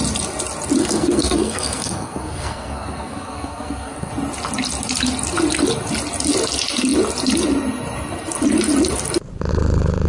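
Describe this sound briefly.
Tap water running in a steady stream into a ceramic bathroom sink, splashing and spattering.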